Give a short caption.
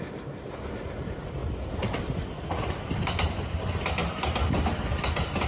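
JR West 227 series "Urara" electric train passing.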